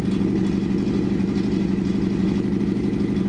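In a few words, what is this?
motorcycle exhaust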